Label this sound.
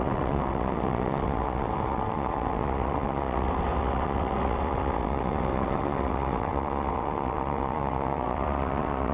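paramotor engine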